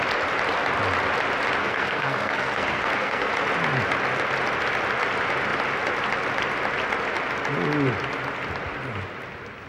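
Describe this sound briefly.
Large audience applauding, with cheering voices in the crowd.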